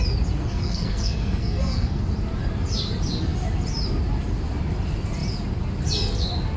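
Small birds chirping: short, high chirps that slide downward in pitch, coming in small clusters every second or so. Under them runs a steady low rumble of background noise.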